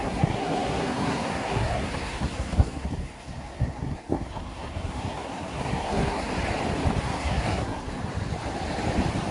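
Rough sea surf breaking and washing up a sandy beach, with wind buffeting the microphone.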